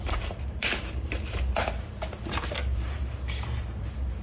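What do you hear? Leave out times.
A spoon tossing sauce-coated cauliflower florets in a plastic mixing bowl.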